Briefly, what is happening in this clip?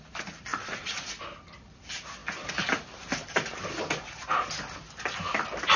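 Two dogs play-wrestling.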